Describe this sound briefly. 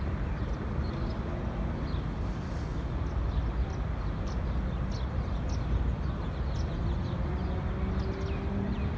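Outdoor city ambience: a steady low rumble with small birds chirping in short, scattered calls.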